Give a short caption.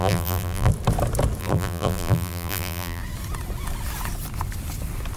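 Irregular light clicks and knocks from fishing gear and handling in a kayak while a hooked fish is being played, over a steady low rumble.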